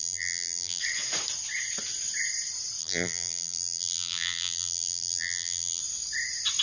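Evening insect chorus: a steady, high-pitched drone of insects, with a short chirping call repeating about every two-thirds of a second. A single sharp click sounds about three seconds in.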